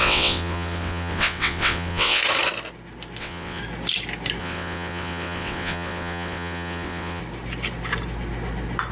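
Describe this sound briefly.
A knife tapping at a hard duck-egg shell to crack it: sharp, irregular clicks and clinks in clusters, over a steady low hum.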